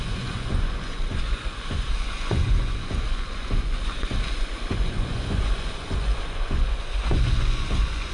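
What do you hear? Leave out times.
Hobie Wildcat catamaran hull slapping through chop, with water rushing along the hull and spray hissing, and wind buffeting the boat-mounted camera's microphone as a low rumble.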